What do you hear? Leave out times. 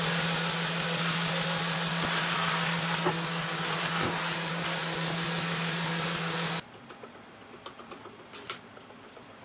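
Festool random orbital sander running with its dust-extraction hose on a cast iron table saw top: a steady hum under a broad hiss.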